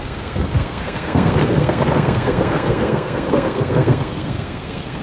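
Steady rain falling, with a low roll of thunder that swells about a second in and dies away a few seconds later.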